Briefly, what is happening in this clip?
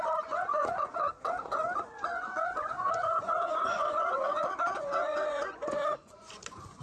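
Hens calling loudly in long, wavering runs of clucks.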